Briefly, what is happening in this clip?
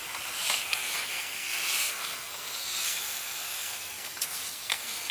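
Inline figure skate wheels (Synergy 89A, 72 mm) rolling and scraping on a hard tennis-court surface: a hiss that swells and fades with the skater's strokes and turns.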